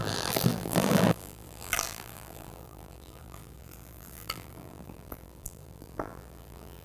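Handling noise from a metal LED light bar coming out of its foam packaging: rubbing and rustling for about the first second, a knock about two seconds in, then a few faint clicks as the bar and its mounting bracket are turned over by hand.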